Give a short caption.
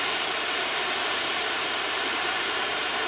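LNER Peppercorn A1 Pacific steam locomotive No. 60163 Tornado pulling away, with rhythmic exhaust beats and hissing steam.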